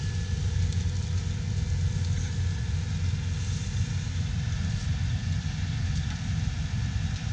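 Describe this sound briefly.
John Deere 9410R tractor's diesel engine running steadily at low revs.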